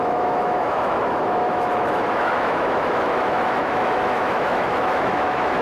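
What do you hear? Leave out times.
Multiplex EasyStar RC plane in flight, heard through the onboard phone's microphone: loud, steady wind rush with the drone of its electric motor and pusher propeller running under it.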